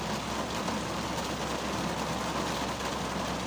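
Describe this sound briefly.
Steady rain falling on a 2010 Kia Cerato's roof and windscreen, heard from inside the car's cabin as an even patter.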